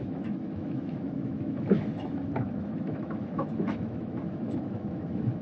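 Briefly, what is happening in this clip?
A car driving slowly in low gear over a snow-covered road, heard from inside the cabin: a steady low rumble of engine and tyres, with scattered knocks and rattles from the rough surface.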